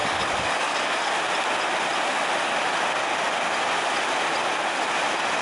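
Muddy flash-flood water rushing down a desert wadi: a steady, even rushing noise.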